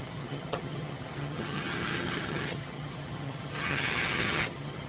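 Small model-aircraft nose section rubbed on a sheet of sandpaper held flat: two slow sanding strokes, the second about four seconds in. The mating face is being sanded down on one side to line the nose up with the rest of the fuselage.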